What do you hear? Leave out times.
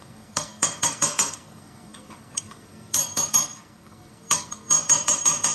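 Light hammer taps on metal, tapping around the air pump's newly fitted clutch to seat it fully.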